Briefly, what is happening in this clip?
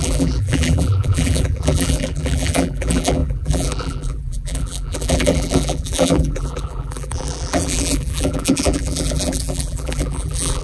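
Mini tubing cutter turned by hand around a corroded copper water pipe, its wheel scoring through the copper with a dense run of small clicks and scraping.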